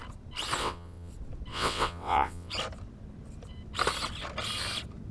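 Axial SCX24 1/24-scale crawler's small brushed motor and gearbox whirring in several short bursts of throttle as the truck climbs over firewood logs, the longest burst about four seconds in.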